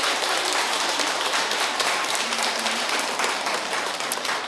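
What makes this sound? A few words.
applause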